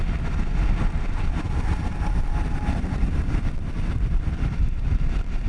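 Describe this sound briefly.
Car cruising at highway speed, heard from inside the cabin: steady road, tyre and engine noise with a loud low rumble.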